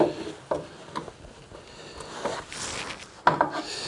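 A one-handed bar clamp being handled and set against the wooden cabinet frame: a series of knocks and clicks, the loudest about three seconds in.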